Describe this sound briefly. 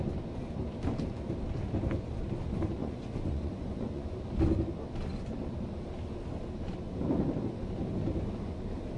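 A MAN double-decker bus with a six-cylinder MAN D2066 diesel engine on the move, heard inside the cabin: a steady low rumble with body rattles and knocks throughout.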